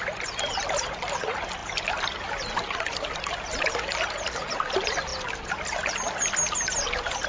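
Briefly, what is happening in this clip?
A flock of white-eyes (pleci) chattering together: a dense, continuous mass of overlapping short, rough chirps.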